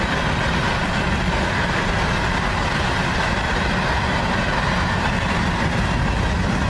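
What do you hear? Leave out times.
Freight train cars rolling past close by: the steady noise of steel wheels on the rails that does not let up.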